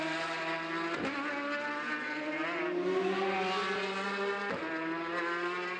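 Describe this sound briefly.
Racing motorcycle engine at full throttle, accelerating hard.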